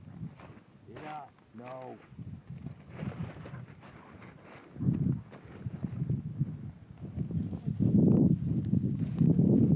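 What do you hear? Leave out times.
Dry cornstalks and brush rustling and crunching as people and a dog push through them.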